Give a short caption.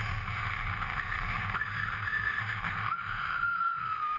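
Race car engine heard from inside the stripped, roll-caged cabin, running loudly with its pitch rising and falling with the throttle.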